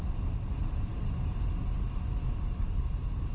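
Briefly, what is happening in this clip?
Steady road and engine noise inside a moving car's cabin: a constant low rumble of tyres and engine at cruising speed, even in level throughout.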